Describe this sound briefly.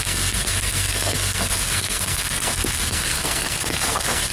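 Steady rain falling on leaves, branches and the ground, a dense patter of close drops over a low rumble.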